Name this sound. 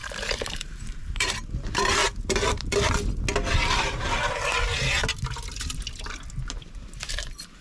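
liquid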